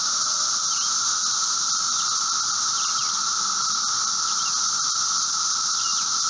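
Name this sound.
cicada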